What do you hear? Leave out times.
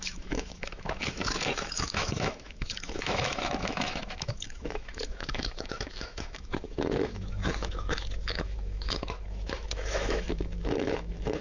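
Hard ice chunks being bitten and chewed, a close, loud crunching and cracking of ice that goes on without a break.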